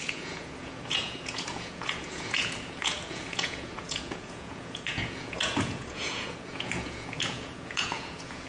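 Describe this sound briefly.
A person biting and chewing tandoori chicken lollipop, with sharp wet mouth smacks and clicks.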